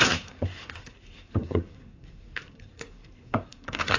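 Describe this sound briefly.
A tarot deck being shuffled by hand.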